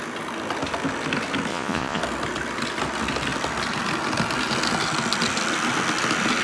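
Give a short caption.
Model electric train, a BLS RBDe 4/4 multiple unit, running along the track, its motor and wheels giving a steady rolling rumble with many small clicks.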